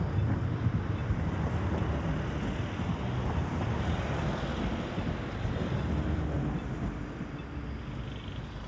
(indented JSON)
{
  "title": "Boulevard Général Jacques, Ixelles, Belgique - Tram 7 and road ambience",
  "date": "2022-05-04 10:00:00",
  "description": "Getting out of the tram, then cars and trucks.\nTech Note : Ambeo Smart Headset binaural → iPhone, listen with headphones.",
  "latitude": "50.82",
  "longitude": "4.39",
  "altitude": "83",
  "timezone": "Europe/Brussels"
}